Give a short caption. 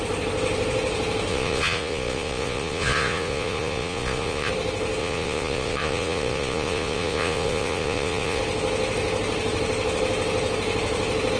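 Steel tyre levers clinking and knocking sharply against the steel wheel rim at irregular intervals as the bead of a large JCB tyre is levered over the rim, over a steady engine-like drone.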